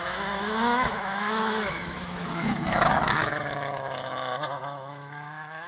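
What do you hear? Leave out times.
Toyota Yaris WRC rally car's turbocharged four-cylinder engine at full throttle on two runs past, its pitch climbing and dropping again and again through fast gear changes and lifts.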